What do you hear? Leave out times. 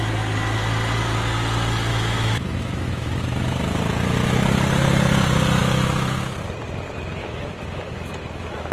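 Side-by-side UTV driving past on a gravel track, its engine running under tyre noise on the gravel. The sound changes abruptly several times between short shots.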